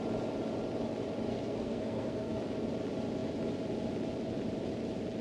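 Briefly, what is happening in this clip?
A steady, noisy drone from the soundtrack, with a few faint held tones dying away.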